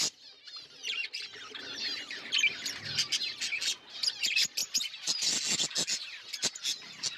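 Several budgerigars chattering and warbling together: a busy stream of short chirps, squawks and clicks, with a brief lull about half a second in.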